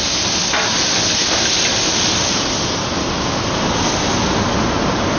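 White wine hitting a very hot sauté pan of diced tomatoes in olive oil: a steady, loud hiss and sizzle as the wine flashes to steam while the pan is deglazed. It eases a little after about three seconds.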